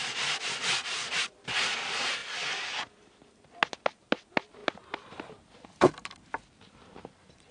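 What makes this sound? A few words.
scraping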